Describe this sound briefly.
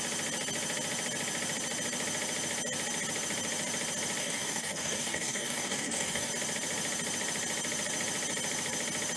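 Zanussi Electrolux 1200 6 kg front-loading washing machine spinning its drum.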